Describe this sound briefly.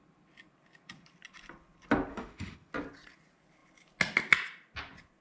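Small plywood spacer blocks, metal washers and bolts being handled and set down on a steel chainsaw bar and tabletop: scattered clicks, taps and knocks.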